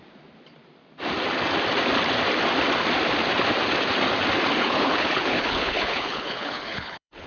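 Snowmelt stream rushing under the snowpack, heard through an opening in the snow: a loud, steady rush of water that starts suddenly about half a second in and cuts off just before the end.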